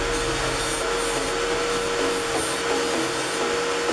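Electric hand drill running at steady speed, with a steady motor whine, while a steel spade bit is ground against its spinning sanding disc with a continuous rasping grind.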